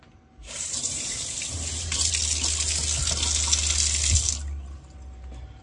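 Water from a kitchen faucet running into a deep stainless steel sink, splashing on the metal basin for about four seconds before it is shut off. A low steady hum comes in about one and a half seconds in and stops about a second after the water.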